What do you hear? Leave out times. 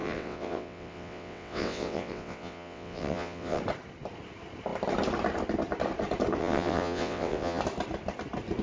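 Underground electrical fire burning out of a street manhole: flames jetting and rushing.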